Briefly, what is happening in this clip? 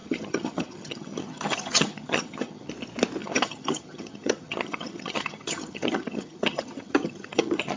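A person biting and chewing crunchy food close to the microphone.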